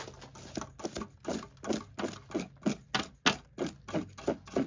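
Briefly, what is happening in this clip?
Knife scraping the scales off a salted, sun-dried fish.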